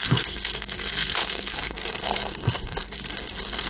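Clear plastic wrap crinkling and tearing as it is pulled by hand off a small LED bike light, with a steady run of crackles and one louder snap about one and a half seconds in.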